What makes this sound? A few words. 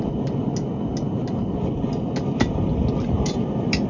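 hammer on anvil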